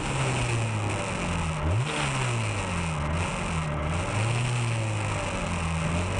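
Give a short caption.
Open-wheel single-seat race car's engine heard from on board, its pitch repeatedly climbing and dropping as it revs up through the gears and back down.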